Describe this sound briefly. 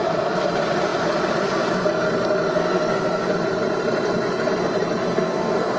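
CrossRC BC8 Mammoth 8x8 radio-controlled crawler truck running steadily as it crawls over rock: a constant mechanical hum whose pitch wavers slowly.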